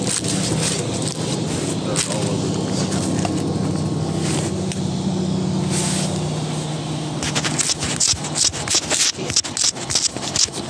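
A steady low engine drone, its pitch shifting slightly partway through, with a dense run of crunching clicks and knocks from about seven and a half seconds in.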